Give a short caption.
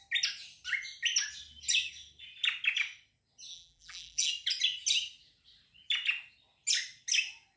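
A caged kecial kombo songbird singing in rapid, high chirping phrases, bursts of notes broken by short pauses.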